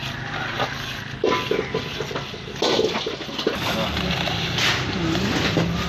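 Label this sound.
engine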